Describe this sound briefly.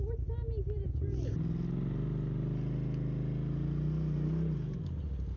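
Side-by-side UTV engine running on a trail.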